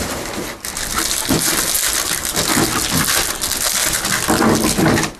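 Foil wrapper of a 2020 Bowman baseball card pack being torn open and crinkled by hand, a run of dense crackling with a few louder crackles.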